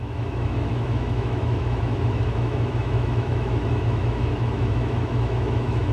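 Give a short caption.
Steady mechanical hum in a small workshop.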